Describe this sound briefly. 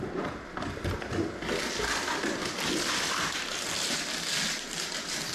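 A boxed cat flap being unpacked by hand: cardboard flaps and packaging rustling and scraping, with irregular knocks as the box and the plastic flap unit are handled and set down on a tiled floor.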